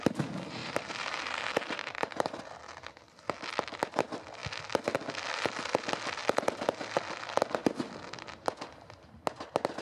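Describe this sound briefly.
Fireworks display: dense, rapid crackling and popping of fireworks going off over a continuous hiss.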